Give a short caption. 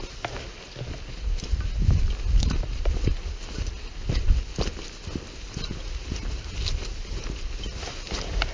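Footsteps of a hiker walking on a narrow stony hill path, with a low, uneven rumble on the microphone throughout.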